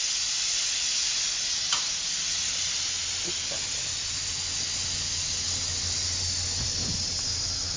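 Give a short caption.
Air hissing out of a car tire through its valve stem as the tire is deflated for demounting.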